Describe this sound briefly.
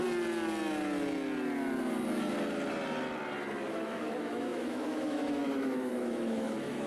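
Several 1000cc superbikes racing past at high revs. Their engine notes climb in steps through the gears and sweep up and down as they pass, several bikes overlapping at once.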